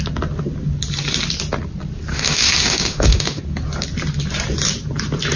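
Plastic wrapping crinkling and rustling as a grey Goyard Saint Louis tote is handled and held up, busiest between about a half and three seconds in, with a soft thump near the middle.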